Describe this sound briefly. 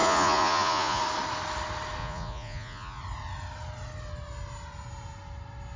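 Electric ducted fan of a 70 mm Freewing F-35 model jet whining as it throttles up for takeoff.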